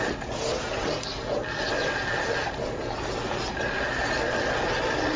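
Battery-powered motorized cat toy running: a steady rasping and rubbing as its wand sweeps around under the round fabric cover, with a thin motor whine that drops out and comes back twice, and a few light ticks.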